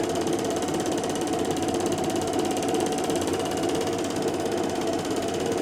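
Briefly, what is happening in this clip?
Film projector running a reel, giving an even mechanical clatter over a steady whir that does not change, with no soundtrack from the film.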